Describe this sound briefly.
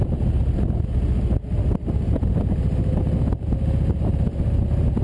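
Motorcycle V-twin engines running at steady cruising speed on an open road, with heavy wind rumbling over the microphone. The engine note rises and falls gently as the riders ease on and off the throttle.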